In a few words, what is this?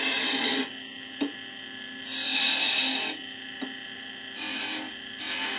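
wood lathe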